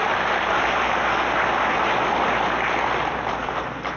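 Audience applauding, a steady clapping that dies away near the end.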